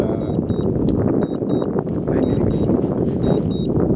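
A steady, loud rush of wind on the microphone, mixed with the propeller noise of a DJI Phantom 4 Pro drone flying back toward the pilot on return-to-home. Short high beeps come in pairs about once a second, the alert a DJI remote controller gives during return-to-home.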